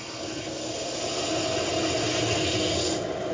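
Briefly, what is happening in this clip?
Water rushing through a toilet's fill valve as the tank refills at full supply pressure.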